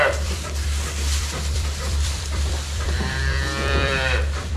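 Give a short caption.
Young calves bawling.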